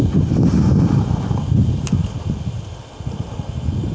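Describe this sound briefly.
Wind buffeting the camera microphone.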